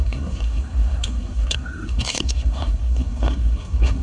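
Close-up crunchy chewing of a mouthful of golden apple snail salad and raw vegetable, with a few sharp crunches spread through the chewing.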